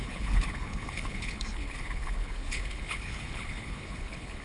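Wind buffeting the microphone, with a few light clicks and knocks from lines and shackles being handled at the foot of a sailboat's mast.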